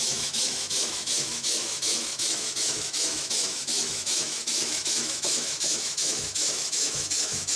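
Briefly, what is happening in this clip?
Stanley SharpTooth handsaw cutting through a foam surfboard blank, held straight up and down along the template line.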